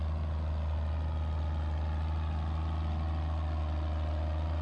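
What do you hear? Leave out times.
Antique tractor engine running hard under load, pulling a weighted sled, with a steady low hum.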